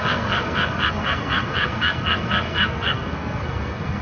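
A frog calling in a fast, even series of short croaks, about four a second, which stop about three seconds in, over a low steady hum of distant traffic.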